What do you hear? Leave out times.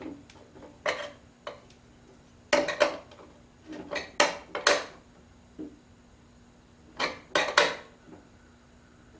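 Screwdriver clicking and scraping against the sheet-metal junction box of a Phase-A-Matic static phase converter as the terminal screws are tightened down. The short metallic clinks come irregularly.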